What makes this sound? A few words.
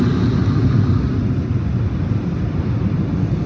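car wash dryer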